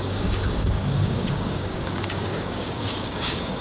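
Outdoor nature ambience: insects keep up a steady high-pitched buzz, and a bird gives a couple of faint short chirps, one near the start and one about three seconds in.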